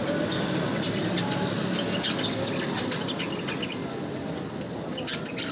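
Budgerigars giving short, scattered chirps, with a sharp click about five seconds in, over a steady low rumble in the background.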